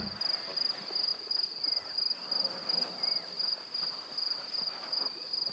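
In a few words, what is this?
cricket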